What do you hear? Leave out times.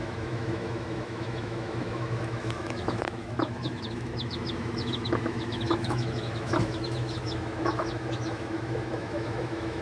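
Mother hen clucking to her chicks while the chicks peep in clusters of short, high cheeps, over a steady low hum.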